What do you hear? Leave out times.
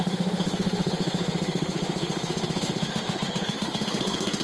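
Maytag washing machine's small two-stroke gasoline engine running steadily with a rapid, even popping, driving the agitator through a load in the tub of water.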